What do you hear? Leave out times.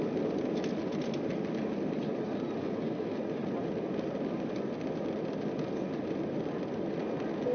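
Jet airliner's engines at take-off thrust, heard from inside the cabin over the wing, with the rumble of the wheels on the runway during the take-off roll.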